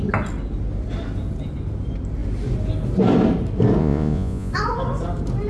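Brief, indistinct voices, the loudest about three seconds in, with a light click of a plastic spoon against a steel soup bowl early on.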